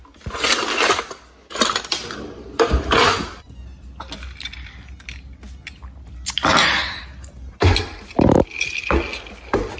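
A string of short rustling, knocking and clattering handling noises, several of them a second or more apart, with the loudest knock about eight and a half seconds in.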